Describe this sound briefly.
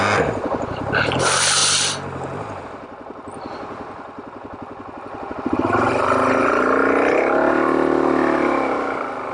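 Suzuki DR-Z400 single-cylinder engine running as the bike is ridden over a loose cinder track, revving up and falling back several times, with a few sharp knocks and clatter from the ride.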